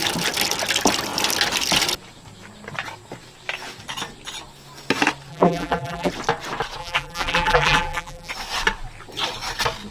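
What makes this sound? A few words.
pouring liquid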